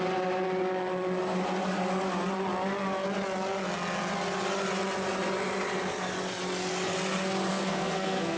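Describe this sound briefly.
Several Pony Stock race cars' four-cylinder engines running together on a dirt oval, their pitch rising and falling over and over as they accelerate down the straights and lift for the turns.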